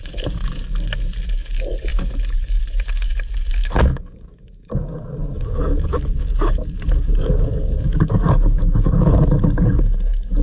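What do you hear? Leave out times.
Underwater sound picked up by a submerged action camera: water rushing and gurgling over the housing as the diver swims up, with a steady low hum underneath.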